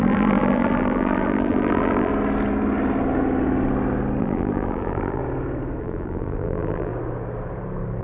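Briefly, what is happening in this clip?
Airplane flying overhead.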